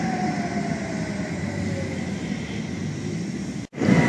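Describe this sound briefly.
Trams passing close by on street track, a rumble of steel wheels on rail with a whine from the electric drive.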